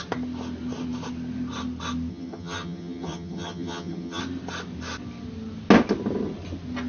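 Short rubbing and scraping strokes, a few a second, as grease is worked by hand onto a brake caliper's slide pin. A single sharp knock about six seconds in is the loudest sound.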